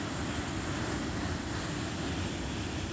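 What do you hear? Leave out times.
Mountain stream rushing over rocks: a steady noise of running water.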